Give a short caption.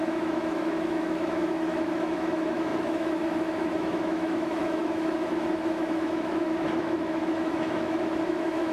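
Steady, loud drone of a docked car ferry's onboard machinery, an even hum with several fixed tones that does not change.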